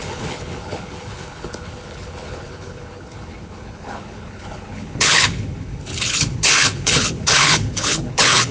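Block of ice pushed by hand across the blade of a wooden ice plane, each push a short, loud scraping rasp. The strokes begin about halfway through and come roughly once or twice a second, about eight in all, over a faint steady background.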